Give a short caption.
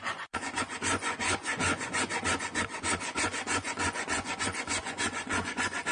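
A block of jaggery being rubbed back and forth on a small hand grater over a plate.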